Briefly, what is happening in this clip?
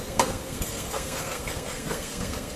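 Sauce bubbling in an aluminium kadai over a gas burner, a steady low rumble.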